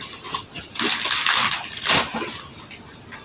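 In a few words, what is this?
coconut husk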